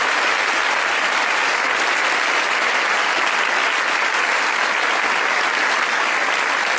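Studio audience applauding: many people clapping steadily throughout.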